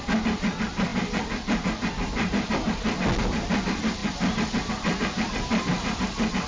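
An engine running with a rapid, uneven pulsing.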